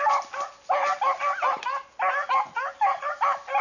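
Pack of beagles giving tongue on a rabbit track, several dogs at once in a rapid run of short yelping barks, about four a second: the hounds are running the rabbit's scent line.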